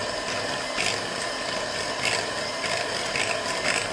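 Electric hand mixer running steadily with its twin steel beaters whipping chilled liquid heavy cream in a glass bowl. Irregular sharp clicks, about one a second, come from the beaters knocking the glass.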